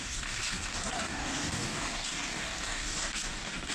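Footsteps on wet, muddy ground: a few scattered sharp steps over a steady outdoor hiss.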